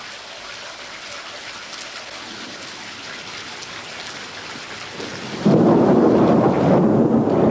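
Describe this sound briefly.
Steady rain falling.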